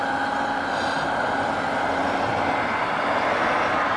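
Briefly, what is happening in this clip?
Radio-controlled scale construction machines running.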